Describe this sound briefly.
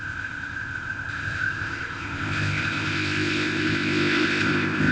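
ATV engine running under way with a steady whine.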